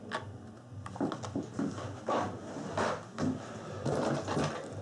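Blister-carded Hot Wheels die-cast cars being handled: irregular clicks and crinkles of plastic blisters and card backings as they are put down and picked up, about half a dozen sharper clacks among them.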